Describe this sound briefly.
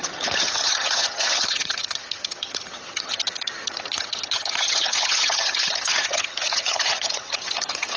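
Foil wrapper of a Panini Adrenalyn XL trading-card pack crinkling as it is handled and torn open.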